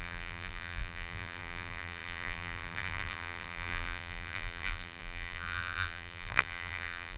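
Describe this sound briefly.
Wind buffeting a helmet-mounted camera's microphone over the rumble of mountain bike tyres rolling on a dry dirt trail during a downhill run.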